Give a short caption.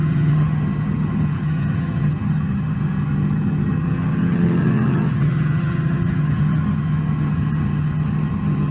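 Ducati 1199 Panigale S's Superquadro V-twin engine accelerating through the gears, its pitch climbing and dropping back at each upshift several times.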